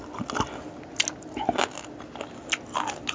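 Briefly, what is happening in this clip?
Close-miked chewing and crunching as boiled whole narrow-mouthed frogs are eaten, with many short crisp crackles and clicks throughout.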